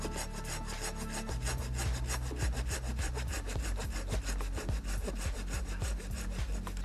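Hand saw cutting through a dead branch with quick, repeated back-and-forth strokes.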